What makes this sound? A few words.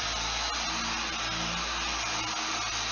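polisher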